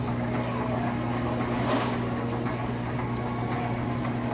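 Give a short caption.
Steady hum and water noise of aquarium filter pumps running.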